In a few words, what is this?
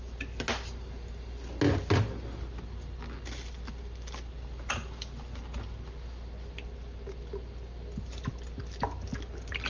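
plastic bag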